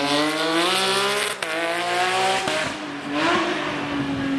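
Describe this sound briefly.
Porsche 911 GT3 rally car's flat-six engine, revving hard at full throttle. The revs climb and drop again and again as it shifts gear and lifts off through the corners.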